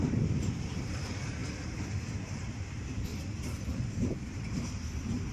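Freight train of open-top coal wagons rolling past close by, a steady low rumble of wagon wheels on the rails.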